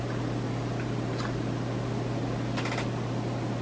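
A few faint clicks, with a short run of quick clicks about three seconds in, over a steady low hum.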